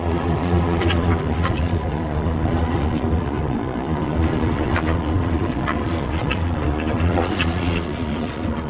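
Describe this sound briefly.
Car driving, heard from inside the cabin: a steady low rumble of engine and tyres on the road, with scattered light clicks and rattles.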